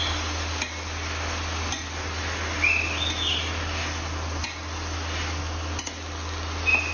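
Sliced pork belly sizzling as it is stir-fried in a stainless steel pan, with a spatula scraping and clicking against the pan about once a second, over a steady low hum.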